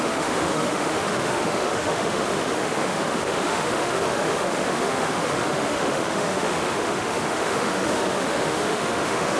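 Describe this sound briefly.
Fast mountain river, the Ursul, rushing over rocks in a steady, loud roar of water.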